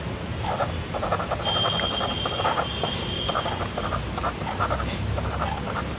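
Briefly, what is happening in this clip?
Pen scratching on notebook paper as a line of words is handwritten, in short, faint, irregular strokes.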